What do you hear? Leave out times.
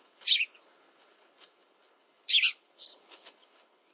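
House sparrow chirping.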